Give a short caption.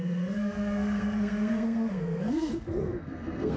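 FPV freestyle quadcopter's brushless motors and propellers whining.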